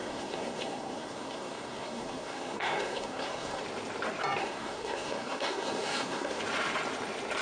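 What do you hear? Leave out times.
Tomato slices sizzling in hot oil in a nonstick frying pan.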